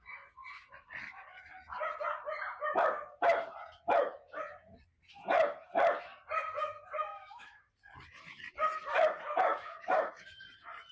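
Several small young dogs barking and yipping over and over as they chase and wrestle in rough play.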